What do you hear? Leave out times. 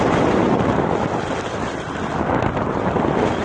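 Wind rushing over the microphone of a camera held out from a paraglider in flight.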